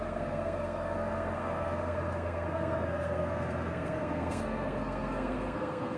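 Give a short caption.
Riding inside a moving bus: steady engine and road rumble with a whine that holds level.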